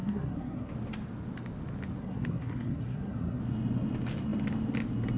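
Light, scattered clicks and taps of small wooden rangoli pieces being fitted into a wooden tray, over a steady low background rumble.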